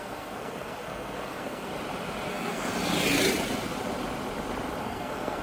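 Steady engine and road noise of a vehicle driving slowly, with one louder rush that swells and fades about three seconds in.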